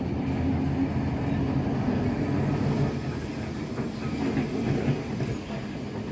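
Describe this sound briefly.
Vintage electric trams passing close by one after another on street tracks.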